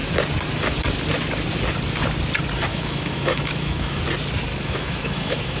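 A person quietly chewing a mouthful of food, with a few faint mouth clicks and smacks scattered over near silence.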